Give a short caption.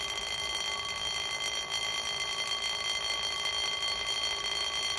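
Electric fire sprinkler alarm bell ringing continuously and loudly, set off by water flow from a sprinkler head that has just activated.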